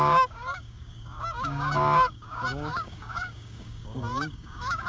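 A flock of Canada geese honking, many short overlapping calls in quick succession, with two louder, drawn-out honks right at the start and about two seconds in.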